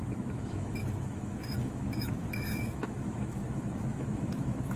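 Steady low background rumble of open-air ambience, with a few faint light clicks scattered through it.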